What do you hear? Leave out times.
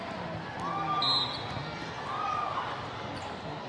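Indoor volleyball play in a large hall full of courts: sneakers squeaking on the court and balls being struck, over the steady chatter of a crowd.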